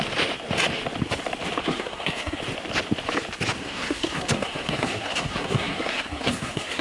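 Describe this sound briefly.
Footsteps of several people walking through snow, a steady, irregular run of boot crunches close to the microphone.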